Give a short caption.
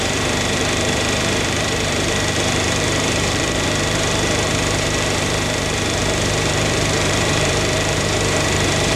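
Steady hiss with a low hum and a thin high steady tone, growing slowly a little louder, with no distinct sounds: the background noise of an old recording under silent film footage.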